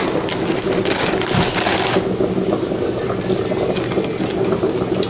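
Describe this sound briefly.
Covered pots bubbling on the stove, a steady simmering boil. Over it come a few sharp clicks and knocks as pork chops are handled into a plastic bag of flour.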